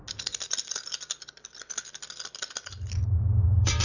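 Plastic two-colour counters rattling as they are shaken: a rapid run of clicks lasting about two and a half seconds. It is followed by a low hum and a single sharp click near the end.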